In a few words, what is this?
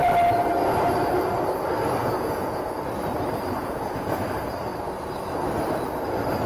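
train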